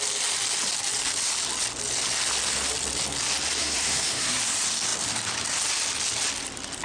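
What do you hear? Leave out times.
Clear plastic packaging crinkling and rustling loudly as it is pulled off a new motorcycle side stand, handled right at the microphone.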